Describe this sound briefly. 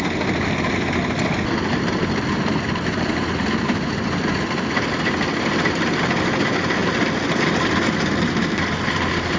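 A Kubota rice combine harvester running steadily under load as it cuts and threshes rice.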